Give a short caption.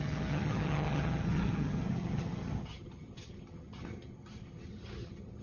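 Metal hardware being handled on store shelves.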